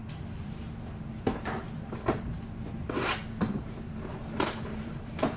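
Trading cards and a cardboard hobby box being handled on a table: about six short taps, knocks and rustles, spaced irregularly.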